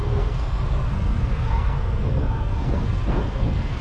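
Steady low rumble of wind buffeting the microphone on a moving bicycle, mixed with street traffic noise.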